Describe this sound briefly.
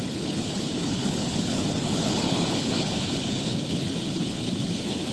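Steady wash of rough surf breaking on a sandy beach, with wind rumbling on the microphone.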